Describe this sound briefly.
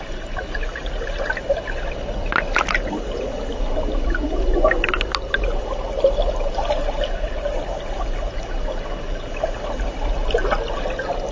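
River water heard from inside a submerged camera housing.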